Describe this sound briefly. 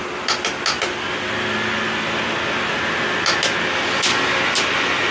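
AC Infinity 6-inch clip-on oscillating fan being turned up with a quick series of button clicks.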